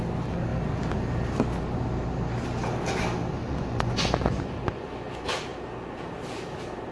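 A low steady hum that drops away about four and a half seconds in, with scattered clicks and a few short scraping knocks, like small objects being handled.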